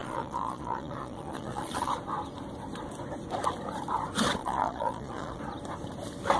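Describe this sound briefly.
Great Dane and English Mastiff play-wrestling, vocalizing in short broken whines and grunts through the scuffle.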